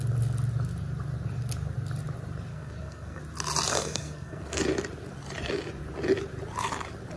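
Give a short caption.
Crispy vegetable fritters (bakwan sayur) crackling as they are pulled apart by hand.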